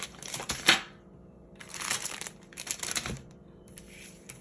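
Paper and packaging being handled and set aside: crinkling and rustling in three short bursts, with a couple of light taps.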